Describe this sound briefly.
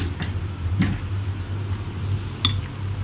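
Light clicks and clinks of kitchen containers and utensils being handled.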